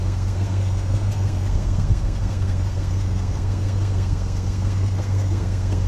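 1976 Chevy Blazer's engine idling steadily with an even low hum.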